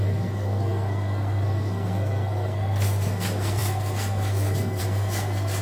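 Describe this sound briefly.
Commercial bakery dough mixer running, its motor humming steadily while the kneading hook churns a large batch of dough in the steel bowl.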